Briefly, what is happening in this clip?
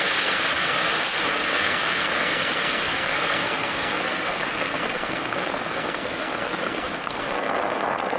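Red wine poured into a hot Dutch oven of fried beef and onions, sizzling loudly and slowly dying down.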